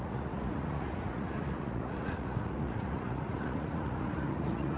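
Steady noise of city road traffic on the road below, mixed with wind rumbling on the microphone.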